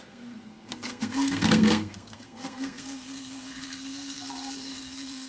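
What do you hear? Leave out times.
Large black bee buzzing while trapped inside an upturned clear plastic container.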